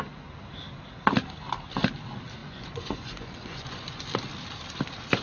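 Tortoise shells knocking together during mating: about ten short, sharp, irregular clacks, the loudest about a second in.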